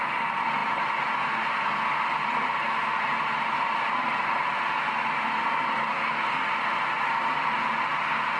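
Nagema bowl cutter running steadily, its spinning knives chopping meat into sausage batter as the bowl turns.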